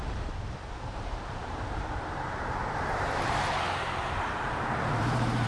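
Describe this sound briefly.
Wind rumbling on an action camera's microphone during a bike ride, with a motor vehicle passing.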